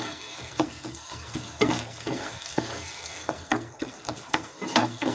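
Wooden spatula mashing and stirring soft cooked tomato chutney in a non-stick kadhai: a run of faint, wet, squelching strokes about every half second.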